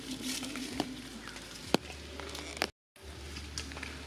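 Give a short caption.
Outdoor forest ambience with scattered light clicks and rustles.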